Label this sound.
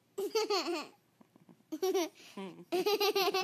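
child laughter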